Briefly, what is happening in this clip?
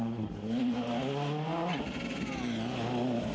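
World Rally Cars' turbocharged engines revving hard through hairpins, one car after another, the pitch climbing and dropping with each gear change and lift.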